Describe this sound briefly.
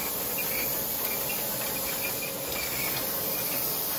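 Sulby perfect binding machine with a 15-clamp carousel running.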